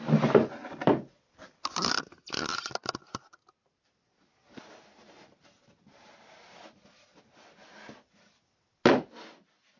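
Plywood panels sliding and scraping against each other, with short wooden clatters and a sharp knock about nine seconds in.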